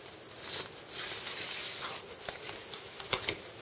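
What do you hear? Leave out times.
Handling noise from a duct-taped cardboard sheath: rustling and scraping of tape and cardboard as a wooden-handled knife is worked into its front pocket.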